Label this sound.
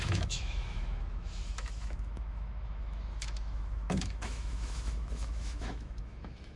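fishing tackle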